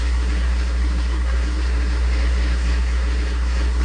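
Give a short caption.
Steady electrical mains hum with a buzzy stack of overtones, unchanging throughout.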